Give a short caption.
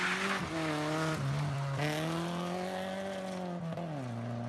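Opel Corsa rally car's 2.0-litre C20NE four-cylinder engine running hard on a stage, its note shifting up and down with throttle and gears.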